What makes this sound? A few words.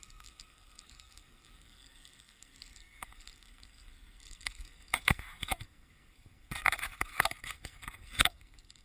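camera handling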